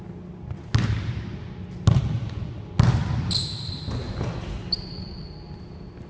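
A basketball bouncing and sneakers landing on a hardwood gym floor, echoing in the large hall: three heavy thuds about a second apart, then a drop-step dunk at the rim about three and a half seconds in. High squeaks follow, after the dunk and again near the end.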